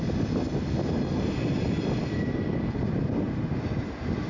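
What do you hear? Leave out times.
ICE train's wheels squealing on the curves and points of the station tracks: several high squealing tones that come and go over a steady low rumble of rolling wheels.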